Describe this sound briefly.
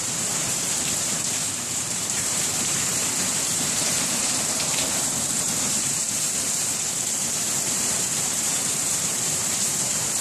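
Heavy thunderstorm rain mixed with small hail pelting wet concrete pavement and puddles: a dense, steady hiss with no pauses.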